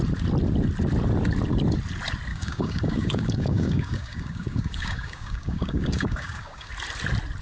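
Wind buffeting the microphone, a gusty low rumble that is strongest for the first two seconds and then eases off.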